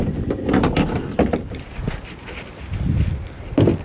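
Knocks and clicks of hands working on a plastic kayak, handling its strap buckles and seat, with two louder thumps near the end.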